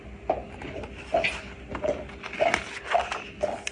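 Pages of a hardcover picture book being turned and handled: a scatter of faint, short clicks and paper rustles over a faint steady hum.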